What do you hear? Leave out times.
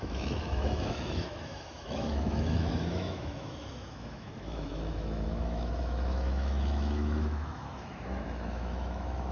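Highway traffic going by.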